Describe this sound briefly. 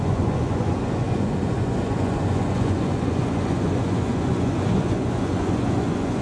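Industrial apple washing machine running steadily: its brush rollers and spiral screw conveyor turning apples under spray nozzles, a constant dense mechanical rumble mixed with spraying water.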